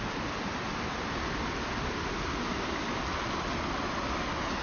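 Shallow mountain stream running over stones and pebbles: a steady rush of flowing water.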